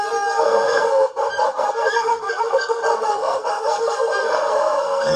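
Freely improvised group playing: many short, repeated high notes over one long held tone that slowly sinks in pitch, with lower sounds coming in near the end.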